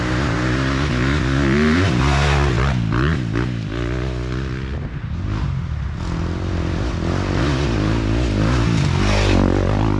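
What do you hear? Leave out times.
Dirt bike engine heard from the rider's own onboard camera, revving up and falling back again and again as the throttle is worked.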